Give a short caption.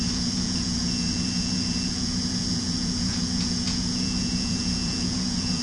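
Steady low electrical hum with a high hiss, the constant drone of running bench equipment.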